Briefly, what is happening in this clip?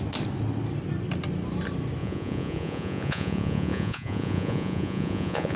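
A handful of sharp plastic clicks and knocks.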